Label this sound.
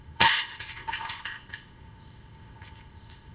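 tongs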